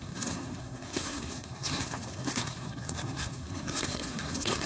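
Footsteps on dry leaf litter on a forest trail, at a steady walking pace, with one louder step near the end.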